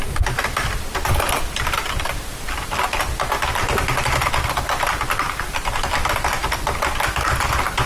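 Computer keyboard typing: a fast, uneven run of keystrokes.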